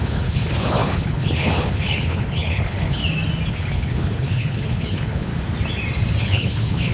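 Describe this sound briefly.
Songbirds chirping and singing in short repeated phrases over a steady low background rumble.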